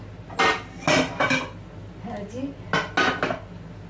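Metal frying pans clanking and clattering against each other and the stovetop as one is picked up and handled, in several sharp clusters of knocks.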